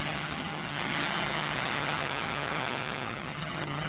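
Dense fireworks barrage, many bursts running together into one steady rumble, with a louder stretch of sharper bangs about three and a half seconds in.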